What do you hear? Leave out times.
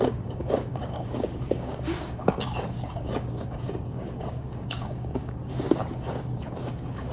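Close-miked chewing of refrozen powdery snow ice: irregular crisp crunches.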